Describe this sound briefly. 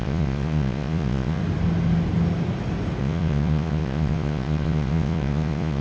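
A steady low mechanical hum holding one pitch.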